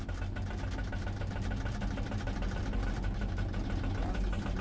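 Excavator-mounted hydraulic breaker hammering rock with a rapid, steady rhythm of blows, over the excavator's diesel engine running under load, heard from inside the operator's cab.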